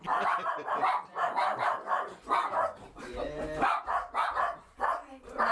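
Dogs barking over and over in quick runs of short barks, with voices in between.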